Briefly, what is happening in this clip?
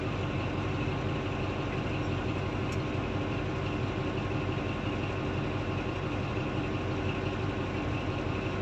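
Heavy diesel engines of a large Komatsu hydraulic mining excavator and a Komatsu D155A bulldozer running steadily: an even drone with a few faint humming tones and no change in level.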